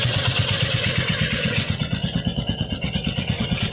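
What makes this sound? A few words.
motorcycle engine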